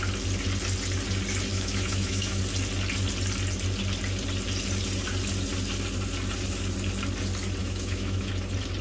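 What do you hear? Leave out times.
Battered chicken fillets deep-frying in a pan of hot oil: a steady sizzle with fine crackling, over a constant low hum.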